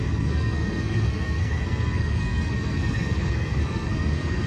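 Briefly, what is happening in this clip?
Union Pacific manifest freight train's cars rolling past, a steady heavy rumble with a thin, high steady squeal from the wheels.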